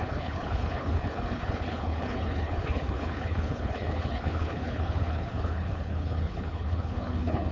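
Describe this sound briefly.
Heavy diesel engine of a Caterpillar 320GC hydraulic excavator running steadily at work.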